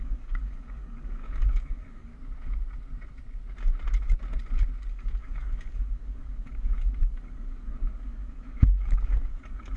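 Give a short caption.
Downhill mountain bike riding fast over a dirt trail: wind buffeting the GoPro's microphone and tyres rolling on the dirt, with frequent knocks and rattles as the bike hits bumps and roots.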